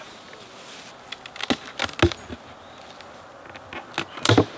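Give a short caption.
A hive tool prying and the wooden covers of a beehive being lifted off: four sharp cracks and knocks.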